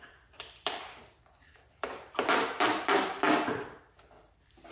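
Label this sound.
duct tape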